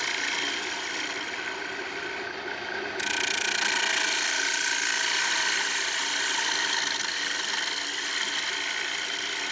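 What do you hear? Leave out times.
A gouge cutting the face of a spinning walnut plate on a wood lathe: a continuous scraping hiss of the cut, with the lathe running underneath.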